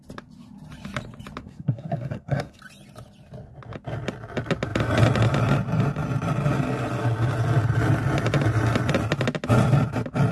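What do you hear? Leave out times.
Excess leather being cut away around the edge of a newly glued leather shoe sole: long rough scraping cuts through the thick leather.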